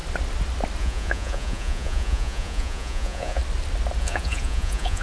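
Muffled underwater sound picked up by a camera below the surface of river water: a steady low rumble with scattered faint clicks and ticks.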